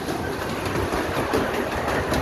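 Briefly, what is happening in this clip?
Open passenger car of a small narrow-gauge park train rolling along the track, its wheels running over the rails in a steady rumble with light clicks.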